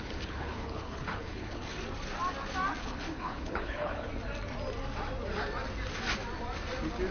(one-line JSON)
{"title": "Paulus Kirche, Hamm, Germany - Green market, church quiet and noon bells", "date": "2020-04-02 11:50:00", "description": "walking towards the main church doors, pushing them open to enter, lingering a little inside listening and returning in to the buzz outside; people have gathered around the fountain, in required safety distance, noon bells...", "latitude": "51.68", "longitude": "7.82", "altitude": "66", "timezone": "Europe/Berlin"}